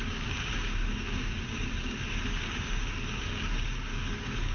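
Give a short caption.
Steady wind rush and road noise over a camera mounted on the outside of a C6 Corvette cruising at highway speed, with the car's V8 droning underneath at an even pace.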